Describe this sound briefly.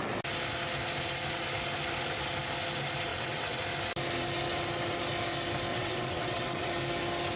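Steady machine-motor hum under the rush of pouring liquid, as water runs over soybeans and ground soy milk pours from a grinder's spout during tofu making.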